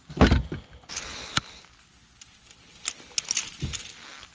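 Handling noise of a landing net and a hooked fish on a bass boat's carpeted deck: a heavy thump about half a second in, a brief rustle of the net, then small sharp metal clicks from pliers and the crankbait's hooks, and another thump near the end.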